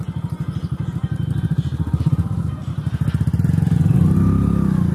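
Motorcycle engine running under way, a fast steady pulsing of the exhaust, growing louder about four seconds in.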